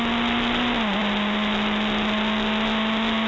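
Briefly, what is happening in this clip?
Historic Formula 3 Berta's Volkswagen engine running hard at racing speed, heard from onboard with a rush of wind noise.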